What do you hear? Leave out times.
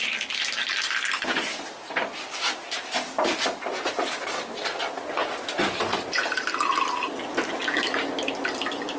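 Pour-over coffee brewing: liquid trickles and drips through a paper filter into a glass server, with many small drip clicks.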